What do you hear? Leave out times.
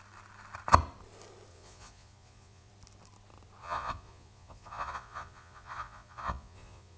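Hand carving tool cutting and scraping into pale wood in short, irregular bursts, with several sharp clicks along the way. A faint steady low hum runs underneath.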